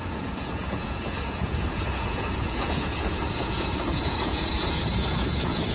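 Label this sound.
steam train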